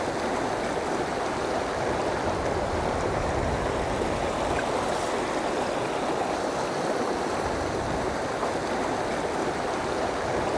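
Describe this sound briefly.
River water rushing steadily, an even, unbroken sound of flowing current.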